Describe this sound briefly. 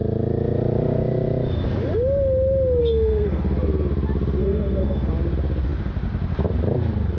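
Kawasaki Ninja ZX-10R inline-four sport bike engine running on the road.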